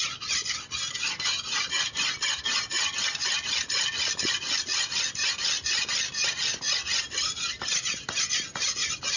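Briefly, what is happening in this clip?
Steel cleaver blade, forged from a tractor disc-plough disc, being sharpened on a whetstone.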